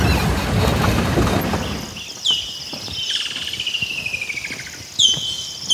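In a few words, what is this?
bird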